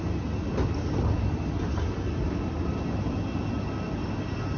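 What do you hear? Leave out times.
Steady low hum and rumble of a running escalator in a large terminal hall.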